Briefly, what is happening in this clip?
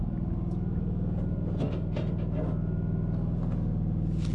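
DuroMax XP16000iH inverter generator running steadily on propane at full speed, low idle off.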